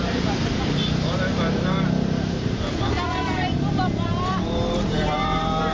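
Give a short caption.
Steady road traffic noise, with vehicle engines running as cars and buses pass along the road.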